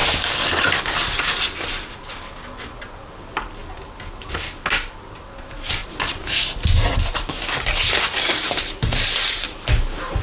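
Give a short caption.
Paper sheets and card mounts being handled on a desk: rustling, sliding and being laid down in scattered short bursts.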